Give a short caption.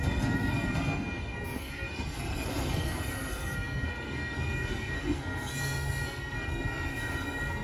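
Union Pacific double-stack intermodal freight train passing close by, a loud steady rumble of cars and wheels on the rails. Several steady high-pitched tones of wheel squeal ride over it.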